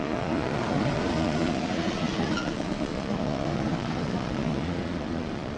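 Street traffic: a motor vehicle's engine running close by over a steady wash of road noise.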